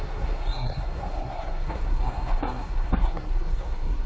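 Car cabin noise: a low engine and road rumble as the car starts to pull away, with a faint thin whine that rises slightly in pitch and cuts off with a couple of clicks a little after three seconds in.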